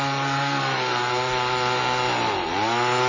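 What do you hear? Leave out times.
Two-stroke chainsaw engine driving a home-made radio-controlled speedboat, running continuously. Its pitch dips and climbs back several times.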